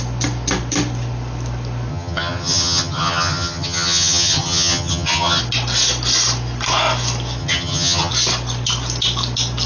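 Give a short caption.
Close-up eating of crispy fried chicken: crunchy bites, crackles and chewing over a steady low hum.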